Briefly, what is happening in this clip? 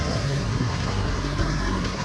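Sport motorcycle engine running steadily at low revs as the bike rolls slowly forward, with no revving.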